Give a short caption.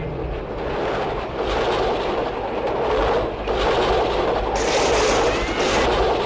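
Train rumbling and clattering across a wooden trestle bridge with rapid wheel clacks.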